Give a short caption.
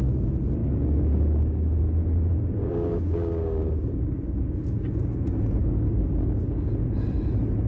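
Car interior noise while driving: a loud, steady low rumble of engine and tyres on the road.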